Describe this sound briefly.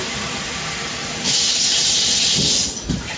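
Kitchen tap running water into a drinking glass.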